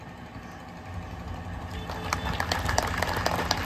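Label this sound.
applause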